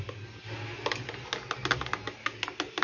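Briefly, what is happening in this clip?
A fork beating raw egg in a plastic tub.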